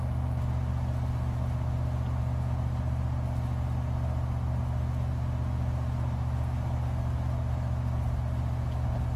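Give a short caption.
Car driving at a steady speed: a constant low drone of engine and road noise that holds the same pitch throughout.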